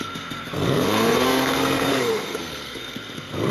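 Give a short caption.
Homelite Vac Attack II leaf blower's small two-stroke engine being pull-started.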